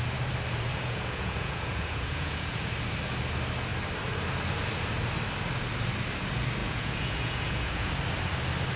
Soundscapes > Urban
Busy Traffic With Low Planes Passing By And Subtle Bird Sounds
Recorded with Zoom H6 XY-Microphone. Location: Athens / Greece; on a balcony in Akadimias Steet in March 2025.